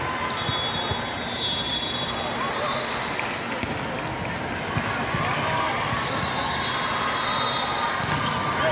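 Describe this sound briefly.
Volleyball play in a busy sports hall: crowd chatter and calls run throughout, with sharp ball contacts now and then and short high squeaks from shoes on the court.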